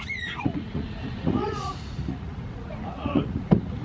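Short bursts of voices: a high-pitched voice just after the start and adult voices, with a single sharp knock near the end, over a low background rumble.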